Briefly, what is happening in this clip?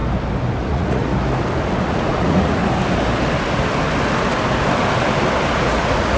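Fast-flowing river in flood rushing steadily.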